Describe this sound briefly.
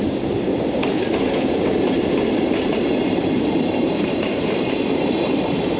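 Freight train of Chiki flat wagons loaded with long steel rails rolling past close by behind an EF65 electric locomotive.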